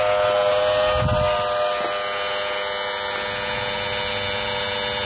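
Drummond 1/10 hp transfer pump's brushed electric motor running with a steady whine, its pitch settling slightly lower just after the start. It is self-priming, pulling water up through a dry 40-foot hose before any flows. One soft low thump about a second in.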